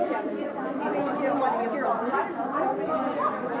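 Several people chattering at once, overlapping voices with no single clear speaker.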